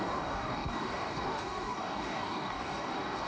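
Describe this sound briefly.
Shallow river rapids.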